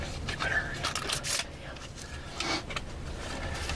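Brief rustling and clicking handling noises close to the microphone, in a string of short sharp bursts, most of them about a second in, again near three seconds and just before the end.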